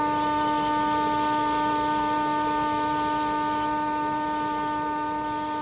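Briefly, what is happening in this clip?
Dental lab micromotor handpiece running at steady speed with an even hum and whine, its bur grinding a stone study model; a higher grinding hiss comes and goes as the bur touches and leaves the stone.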